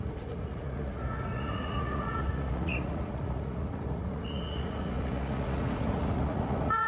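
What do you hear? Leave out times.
Convoy traffic passing, with engine and tyre noise building and a faint two-tone siren in the distance.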